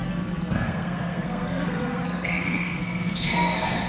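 Basketball being dribbled on an indoor court, with short, high sneaker squeaks coming and going and a steady low hum underneath.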